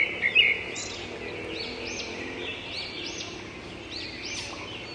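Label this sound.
bird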